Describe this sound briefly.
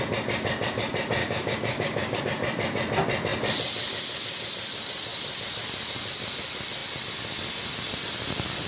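A motor or engine running with a steady, even pulse.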